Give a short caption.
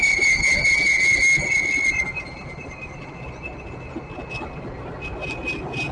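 Metra commuter train of bilevel cars rolling past at speed.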